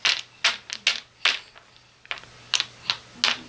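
Toy blocks knocking together as a baby handles them: a series of sharp, irregular clacks, about two a second.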